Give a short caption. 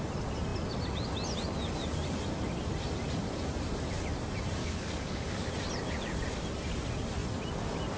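Steady open-air field ambience with scattered short bird chirps.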